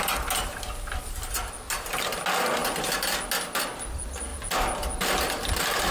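Woven fixed-knot fence wire being worked by hand at a post, the wire rattling and scraping against itself in four short bouts, over a low rumble.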